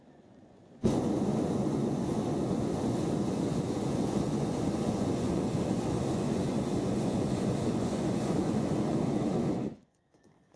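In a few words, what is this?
balloon burner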